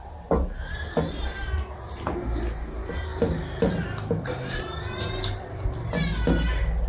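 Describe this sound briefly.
Fingers mixing and scooping rice and curry on brass plates, with sharp clicks against the metal.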